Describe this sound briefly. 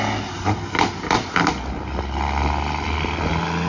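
Heavy diesel truck engines labouring on a steep grade: a dump truck pulls past with its engine note rising.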